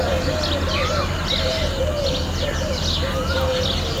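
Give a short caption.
Birds chirping and calling outdoors.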